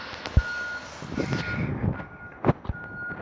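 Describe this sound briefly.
A rear-loading bin lorry's reversing alarm beeping at an even rate on one steady pitch while the truck backs up, over the running of its diesel engine, with a few sharp knocks.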